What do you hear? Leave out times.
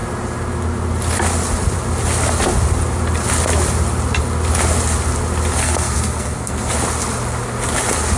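A swarm of honeybees buzzing steadily as their branch is shaken, with scattered sharp clicks.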